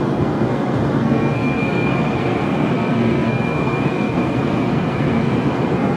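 Steady rumbling background noise of a railway station platform. A faint high whine runs from about a second in to about five and a half seconds in.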